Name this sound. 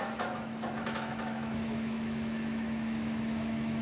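machinery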